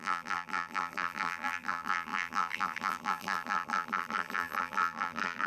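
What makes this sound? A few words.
duck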